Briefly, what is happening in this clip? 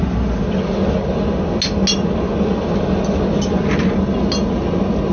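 Steel parts of a blacksmith's guillotine tool clinking and knocking together as a die is set into its guides: about nine short metal clinks, spread unevenly, over a steady low hum.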